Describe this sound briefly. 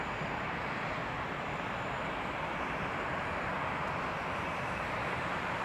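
Airbus A319's twin CFM56 turbofan engines at takeoff thrust: a steady jet roar through the takeoff roll and climb-out, the aircraft moving away.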